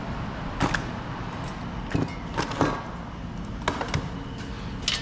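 Hand tools and sockets clinking and knocking on a metal tool cart, a handful of short sharp clacks about a second apart, over a steady low hum.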